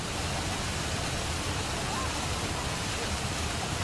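Steady rush of pouring, splashing water.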